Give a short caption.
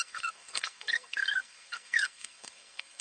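Scallop shells being shifted and pressed down onto adhesive stop dots on a wooden tabletop. It is a run of short squeaky scrapes and light ticks.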